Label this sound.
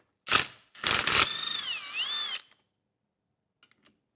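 cordless drill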